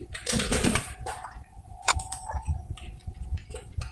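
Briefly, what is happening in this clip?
Computer keyboard keys clicking in a few short, quiet runs of key presses while code is edited.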